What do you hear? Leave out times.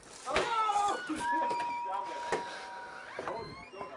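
Indistinct voices with a few sharp clicks and knocks.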